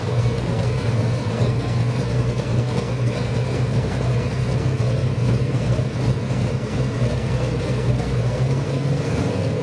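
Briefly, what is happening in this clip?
Chrysler 408 stroker V8 (360 Magnum block, hydraulic roller cam, 750 Holley carburetor) running on an engine dynamometer.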